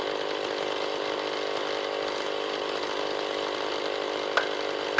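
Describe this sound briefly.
Chainsaw cutting into a big tree trunk under load, its engine pitch wavering.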